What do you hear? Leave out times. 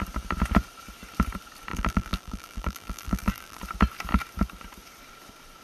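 Mountain bike riding down rough singletrack.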